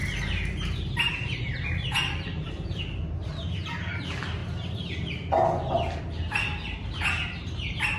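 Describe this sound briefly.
Domestic chickens clucking and chicks peeping.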